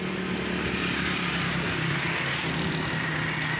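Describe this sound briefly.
A motor vehicle's engine passing by.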